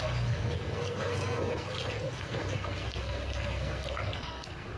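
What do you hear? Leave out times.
Close-up chewing and small wet mouth clicks of someone eating fried chicken and rice by hand, over a steady low hum.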